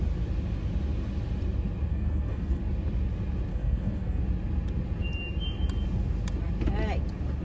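Automatic car wash machinery heard from inside the car's cabin: a steady low rumble, with a few faint clicks and brief high tones partway through.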